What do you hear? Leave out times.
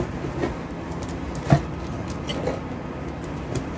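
A cardboard box handled and slit open with a knife: scattered, irregular taps, clicks and scrapes of the blade and cardboard.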